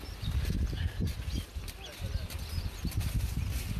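Irregular low thuds and rumble of handling noise on a handheld phone's microphone as it is carried along at walking pace, with faint voices in the background.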